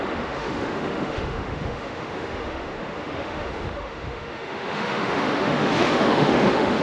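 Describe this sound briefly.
Waves breaking on the shore, a steady rush with wind on the microphone.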